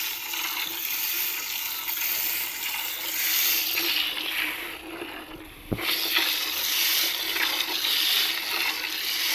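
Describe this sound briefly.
Milk squirting in quick streams from a cow's teats into a steel bucket already holding milk, during hand milking.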